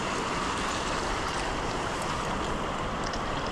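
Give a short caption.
Sea surf washing over coastal rocks with wind buffeting the microphone, a steady rushing noise.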